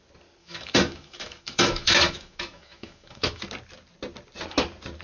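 A few sharp knocks and clicks as a hard drive is fitted into the slots of a desktop PC's drive bay, the loudest about one and a half seconds in, with lighter taps after.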